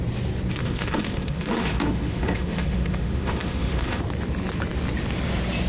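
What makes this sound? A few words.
shop ambience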